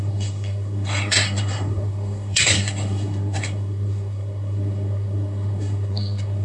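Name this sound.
metal handling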